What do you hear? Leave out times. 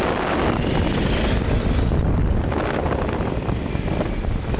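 Yamaha Super Ténéré adventure motorcycle's parallel-twin engine running at speed.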